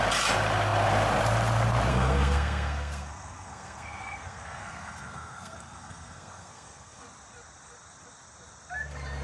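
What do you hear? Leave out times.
Heavy truck engine running.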